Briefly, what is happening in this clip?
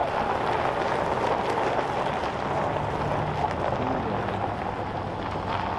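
Pickup trucks rolling in over a gravel driveway: a steady crackling crunch of tyres on stones, with engines running low underneath.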